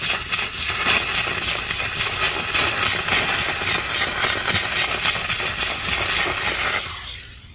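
Steam cleaner wand jetting steam on maximum into carpet, a loud hiss that pulses about four times a second and stops shortly before the end.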